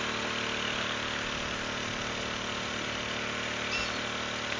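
A steady low hum with several fixed pitches, like an engine idling, over faint outdoor background noise; no distinct event stands out.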